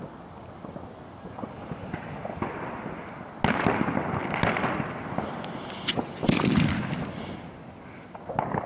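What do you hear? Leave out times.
Fireworks and firecrackers banging irregularly, a dozen or so sharp cracks over a steady background hiss.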